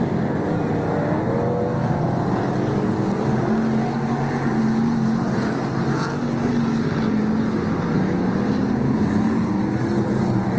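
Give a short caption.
Several BriSCA F1 stock cars' V8 engines racing round the oval, loud and continuous, their pitch rising and falling as the cars accelerate and back off through the bends.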